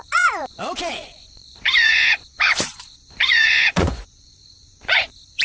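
A quick string of short whistle-like sounds sliding up and down in pitch, with squeaks and a single thud about three and a half seconds in.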